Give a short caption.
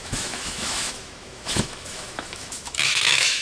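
Bakery handling noise.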